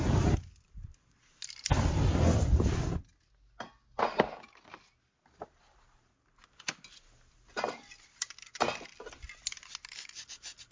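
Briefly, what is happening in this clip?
Spray-paint art at work.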